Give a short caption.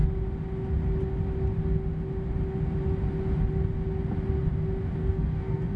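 Airbus A319 cabin noise while taxiing: the jet engines running at low power with a steady hum over a low rumble, heard from inside the cabin.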